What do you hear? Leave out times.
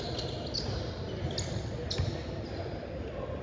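Basketball bouncing on a hardwood gym floor with scattered sharp thuds, mixed with players calling out, all echoing in a large gym.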